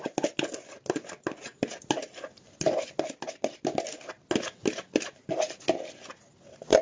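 A metal spoon clinking and scraping against mixing bowls as a kefir batter is scraped out into flour and stirred in: a quick, irregular run of taps and scrapes.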